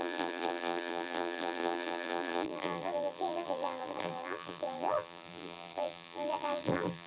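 Kitchen mixer grinder running steadily, grinding chutney to a paste, then cutting off suddenly about two seconds in. After that, vegetables sizzle as they fry in a pan and are stirred with a spatula, with a voice heard over them.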